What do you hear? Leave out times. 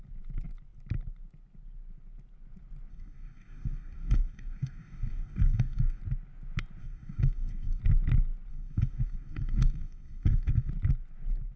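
Banshee Legend downhill mountain bike descending a dirt trail, heard through a GoPro Hero3: a steady low wind rumble on the microphone under frequent sharp clicks and knocks from the bike's chain and suspension over roots and bumps.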